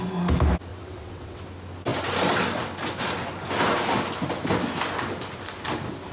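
A single thump about half a second in, then irregular rustling and light knocking of groceries being handled and put onto a cupboard shelf, with a jute shopping bag being lifted near the end.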